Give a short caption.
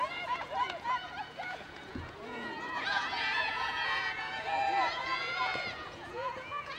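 High women's voices calling and shouting to one another, several overlapping, during a field hockey game.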